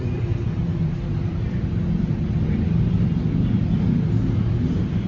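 Steady low engine rumble, with a faint steady hum over it.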